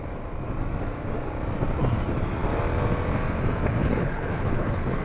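Indian FTR 1200's V-twin engine pulling hard under acceleration, its note rising and getting louder about half a second in, with wind rushing over the microphone.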